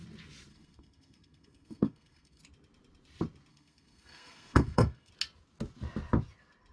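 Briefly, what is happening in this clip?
Intermittent handling noise at a cutting table: woven fabric rustling as cut pieces are moved, with scattered clicks and knocks of shears and tools against the table top, in several bursts with pauses between.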